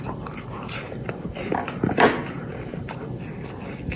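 Biting into and chewing a Kit Kat wafer bar with small crunches, one sharper crunch about two seconds in.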